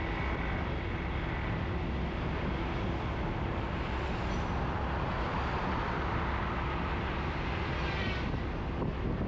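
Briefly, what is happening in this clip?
Steady roadside traffic: vehicles driving past on a busy road, with wind rumbling on the microphone.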